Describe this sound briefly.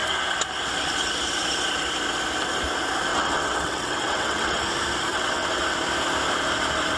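Go-kart engine running steadily under racing load, heard from an onboard camera on the kart. The sound is loud and continuous, with a lot of noise mixed in.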